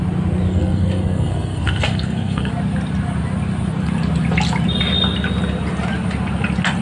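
Hands working mushrooms in a steel basin of water: small splashes and drips every couple of seconds as the mushrooms are rinsed and pulled apart, over a steady low hum.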